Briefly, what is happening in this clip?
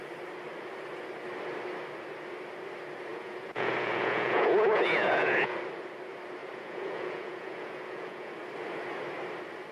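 CB radio receiver giving off steady static hiss with a faint hum.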